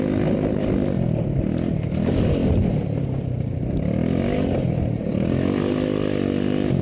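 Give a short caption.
Honda Elite 80cc scooter's single-cylinder engine running under changing throttle as it is ridden over a dirt track.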